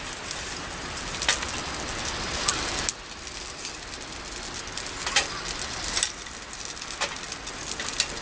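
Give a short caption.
Wood fire crackling in a small steel fire pit, with scattered sharp pops and clicks.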